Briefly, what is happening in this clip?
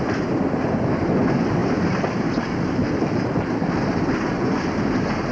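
Steady running noise of a moving train heard from on board, its wheels running on the rails.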